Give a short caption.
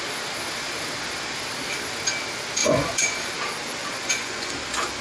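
Sharp metallic clinks and knocks of aluminium scaffold tubes, stabiliser and clamp fittings being handled and fitted.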